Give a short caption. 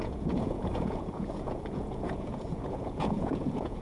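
Suzuki Jimny crawling slowly over a rocky riverbed, heard through a dashcam: a steady low rumble of engine and tyres, broken by frequent knocks and clatters as stones crunch under the wheels and the body jolts.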